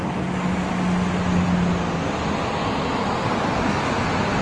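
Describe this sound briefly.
Road traffic noise.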